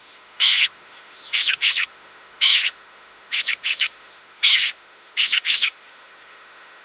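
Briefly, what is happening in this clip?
Somali fiscal (Lanius somalicus) calling.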